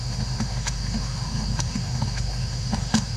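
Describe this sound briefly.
A steady high-pitched insect drone, with a few sharp clicks and snaps scattered through it.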